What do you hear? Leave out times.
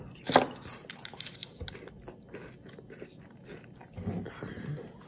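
A person chewing a crunchy Kit Kat wafer bar close to the microphone: scattered small crunches and mouth clicks.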